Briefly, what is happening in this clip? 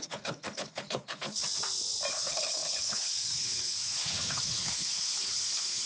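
Carrot being julienned on a mandoline slicer.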